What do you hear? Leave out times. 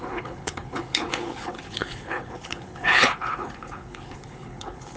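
Handling noise: small plastic clicks and taps as a charging cable's plug is worked into a plastic wall-plug phone holder.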